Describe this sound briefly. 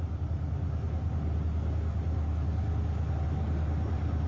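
Diesel-hauled passenger train crossing a steel truss bridge.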